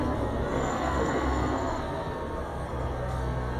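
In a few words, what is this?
rumble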